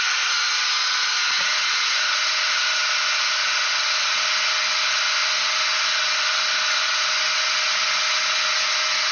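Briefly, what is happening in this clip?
Metal lathe driving a long boring bar through a pivot bore in an old excavator arm, boring out the bore with coolant running: a steady machining sound with a few held whining tones.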